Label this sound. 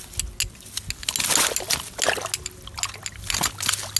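water splashing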